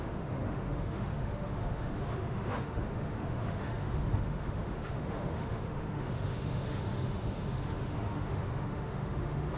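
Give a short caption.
Steady background din of a busy indoor market hall, with a low rumble and a few sharp clicks and knocks from the stalls.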